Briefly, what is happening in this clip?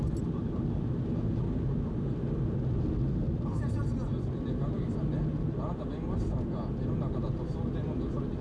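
Steady drone of a car's engine and its tyres on a snow-covered road, heard from inside the cabin. Faint talk, apparently from the car radio, comes and goes under it.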